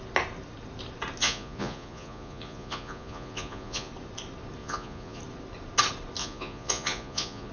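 Close-miked eating of a chicken wing: wet mouth clicks and lip smacks from chewing and biting, scattered and irregular, with a quicker run of smacks near the end.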